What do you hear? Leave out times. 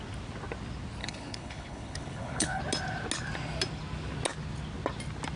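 Kitchen knife chopping on a round wooden chopping board: sharp, separate knocks at an uneven pace, sometimes two or three in quick succession.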